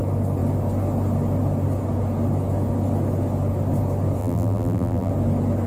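A steady low hum with a faint hiss underneath, unchanging throughout.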